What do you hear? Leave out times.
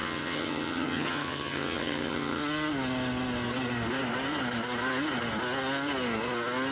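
Suzuki RM250 single-cylinder two-stroke dirt bike engine with an FMF pipe, ridden hard: it revs up in pitch again and again, dropping between pulls as it shifts and chops the throttle.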